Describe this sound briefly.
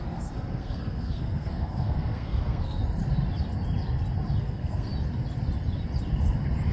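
Scattered faint bird chirps over a steady low rumble.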